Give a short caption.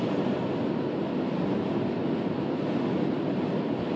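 Steady road noise inside a moving car's cabin: tyres rolling on a snow-swept highway along with the engine, an even rushing hum that does not change.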